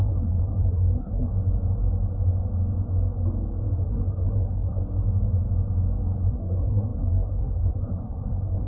Coler Mountain Bike Preserve South Gateway Pavilion, Bentonville, Arkansas, USA - South Gate Pavilion Support
Geophone recording from metal support of South Gateway Pavilion at Coler Mountain Bike Preserve.
Benton County, Arkansas, United States, 8 October 2021